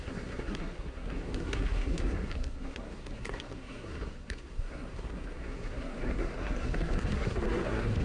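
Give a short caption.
Mountain bike descending a rooty, rocky dirt trail at speed: tyres rolling over dirt and roots, with many sharp clicks and rattles from the bike, over a steady low rumble.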